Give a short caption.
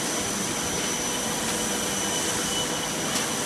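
Blown-film extrusion machine running: a steady mechanical drone of motors and blower, with a constant high whine over it.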